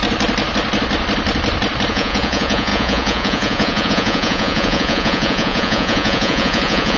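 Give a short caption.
VT 85 2R 85 cc inline twin-cylinder four-stroke petrol model-aircraft engine running steadily while turning a wooden two-blade propeller.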